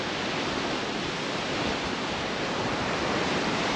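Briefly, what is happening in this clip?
Surf washing onto the beach: a steady rushing noise that swells gently and never breaks off.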